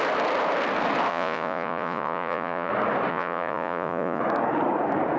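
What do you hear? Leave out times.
McDonnell Douglas CF-18B Hornet fighter jets' twin turbofan engines at takeoff power on the takeoff roll: a loud, steady jet roar.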